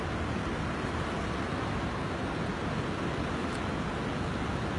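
Steady rushing noise of fast-flowing river floodwater.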